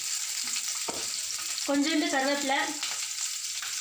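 Chopped onions and dried red chillies sizzling in hot oil in a kadai, a steady hiss with a few sharp clicks from the pan.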